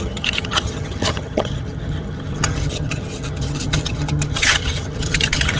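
Crinkling of a plastic KF94 face-mask wrapper as it is picked up and handled: irregular sharp crackles, thickest about four and a half seconds in.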